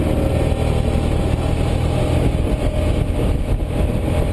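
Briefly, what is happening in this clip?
Hyosung GV650i Aquila's V-twin engine running under way, its note rising and falling several times with the throttle through the bends, over steady wind noise on the microphone.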